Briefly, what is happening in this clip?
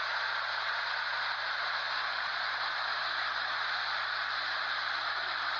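Strong wind and heavy rain of a tornado: a steady, even rushing hiss.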